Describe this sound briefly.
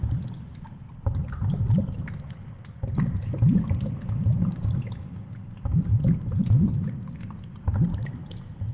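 Underwater noise picked up by a GoPro hanging on a fishing rig near the seabed.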